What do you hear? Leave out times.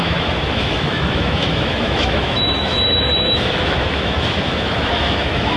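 Schindler escalator running while being ridden down, a steady mechanical hum and rumble of the moving steps.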